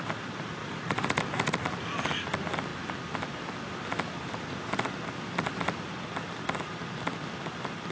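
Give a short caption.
Cabin noise of a 2005 MCI D4500CL coach bus at highway speed: a steady rush of road and engine noise with a faint steady whine, broken by frequent sharp rattles and clicks that come in clusters several times.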